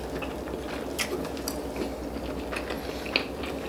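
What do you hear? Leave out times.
Close-up eating sounds: chewing and biting.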